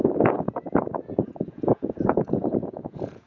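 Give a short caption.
Wind buffeting the camera microphone, an uneven rumble that keeps swelling and dropping.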